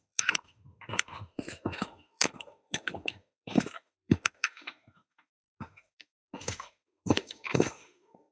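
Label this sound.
footsteps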